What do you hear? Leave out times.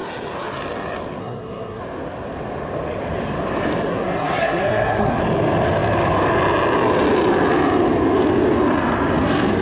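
Belgian F-16 fighter jet's engine.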